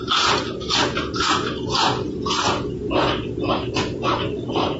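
Close-up chewing of crunchy food, a crunch roughly every half second, the bites growing softer in the second half.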